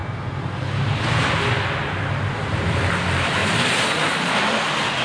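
Pickup truck engine running as the truck drives, with a steady low hum; a broad rushing noise, likely tyres on a gritty concrete floor, swells in about half a second in.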